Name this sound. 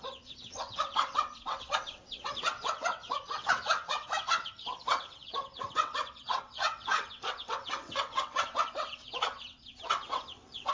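hen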